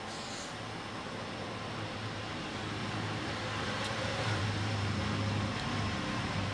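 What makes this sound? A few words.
vehicle engine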